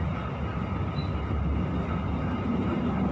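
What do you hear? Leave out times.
Steady running noise inside a coach of the Joglosemarkerto passenger train moving at speed: an even rumble of wheels on the rails.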